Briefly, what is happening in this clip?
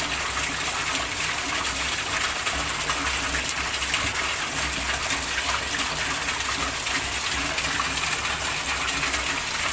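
Heavy rain falling onto the surface of a shallow tiled fish pond, a steady dense hiss of drops splashing on water.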